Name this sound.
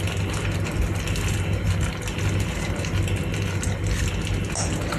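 food placement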